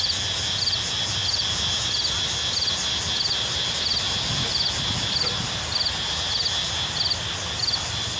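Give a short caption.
Insects calling.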